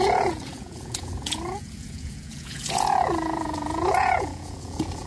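An animal calling three times: drawn-out, wavering cries that dip and then rise in pitch, the last and longest about three seconds in.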